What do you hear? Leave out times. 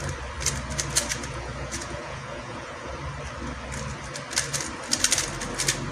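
Plastic speedcube (QiYi Thunderclap V3M) being turned fast, its layers clicking and clacking in quick bursts of turns with short pauses between.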